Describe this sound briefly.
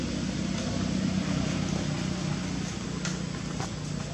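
A motor vehicle engine running steadily.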